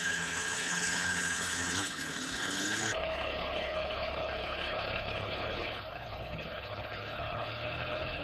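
Small two-stroke engine of a mini pocket bike running under throttle, its pitch jumping up and down in steps, with a brief rising rev about two seconds in.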